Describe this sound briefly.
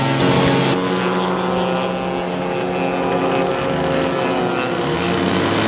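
Engines and propellers of large radio-controlled model airplanes.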